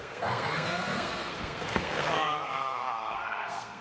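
Traxxas Hoss RC monster truck's electric motor whining, its pitch wavering up and down with the throttle, as the truck runs along the quarter-pipe coping in a 50-50 grind attempt. In the first half a rough scraping rush rises in pitch.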